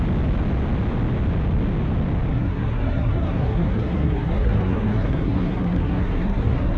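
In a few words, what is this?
wind noise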